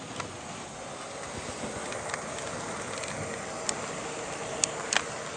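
HO-gauge model EF81 electric locomotive pulling a coach along the track: a steady motor whir and wheel rumble that grows a little louder about two seconds in, with a few sharp clicks as the wheels cross rail joints, the clearest about four and five seconds in.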